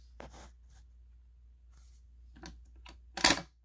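Simplex break-glass pull station being pulled: a few faint plastic clicks, then one sharp clack about three and a half seconds in as the PULL DOWN handle snaps down, over a low hum.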